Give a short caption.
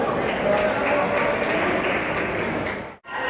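A basketball bouncing on a hardwood gym floor during play, with voices echoing in a large gymnasium.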